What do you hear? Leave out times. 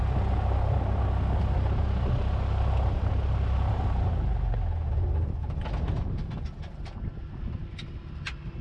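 Cessna 152's four-cylinder Lycoming O-235 piston engine running at low power.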